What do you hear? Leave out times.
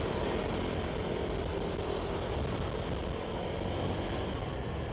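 Motorcycle riding noise in traffic: a steady rush of wind and road noise over the bike's engine and the surrounding vehicles.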